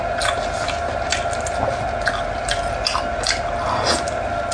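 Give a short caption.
Close-miked biting and chewing of soft, fatty braised pork: irregular wet mouth clicks and smacks, over a steady hum.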